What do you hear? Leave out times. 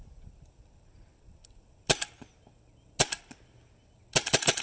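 AGD MiniMag paintball marker firing.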